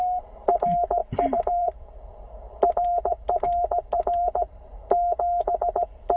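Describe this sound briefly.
Morse code (CW) tone of about 700 Hz from an HF transceiver, keyed in dots and dashes.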